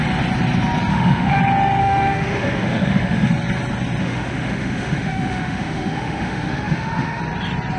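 Passenger train carriages rolling away over station points: a steady low rumble of wheels on rail, easing off as the train recedes, with several brief faint squeals scattered through it.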